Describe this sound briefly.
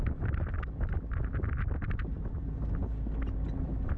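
New Holland Kobelco E50.2 mini excavator's diesel engine running steadily, heard from the cab.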